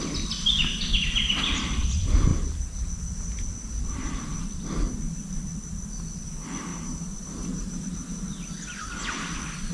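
Outdoor lakeside ambience: a steady high-pitched insect drone, with irregular soft rustles and thumps.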